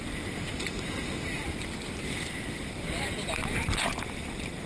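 Steady rush of river water around inflatable rafts and kayaks, with a short cluster of sharp knocks and splashing about four seconds in, as from paddles striking the water and boats.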